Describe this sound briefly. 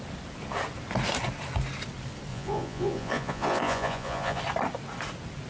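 Hands handling a black plastic case and its packaging.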